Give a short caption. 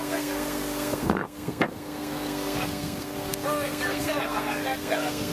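Boat engine running at a steady cruise, a constant pitched hum, with wind buffeting the microphone and voices calling over it.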